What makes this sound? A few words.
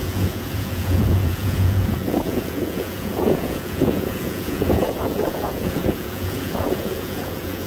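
ferry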